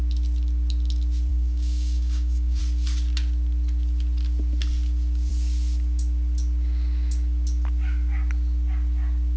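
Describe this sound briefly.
A steady low electrical hum with a couple of fainter steady tones above it, and faint scattered ticks.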